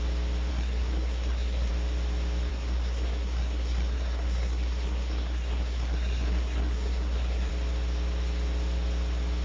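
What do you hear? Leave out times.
Steady electrical hum.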